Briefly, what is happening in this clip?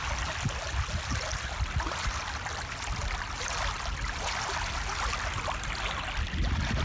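Floodwater flowing with a steady rushing hiss.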